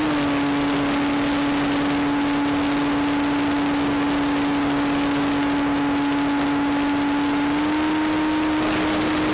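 Electric motor and propeller of a ParkZone T-28 RC plane, heard from a camera on board in flight: a steady whine over wind rush. The pitch dips slightly a little under half a second in and comes back up near the end as the throttle changes.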